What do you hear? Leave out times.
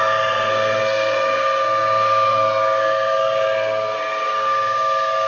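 Federal Thunderbolt 1000T civil defense siren sounding a steady tone for a tornado drill.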